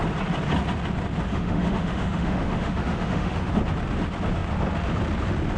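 Steady low rumble aboard a small fishing boat on a rough sea in stormy, rainy weather, with a short knock about three and a half seconds in.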